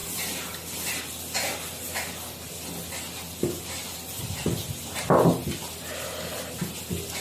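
Close-up eating sounds of a person eating rice and curry by hand: small wet clicks and smacks of chewing and fingers in the food, with one louder slurp about five seconds in.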